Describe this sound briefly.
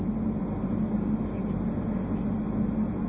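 A steady low mechanical hum, like a small motor running.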